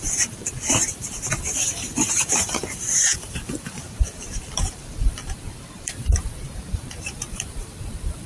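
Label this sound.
handling noise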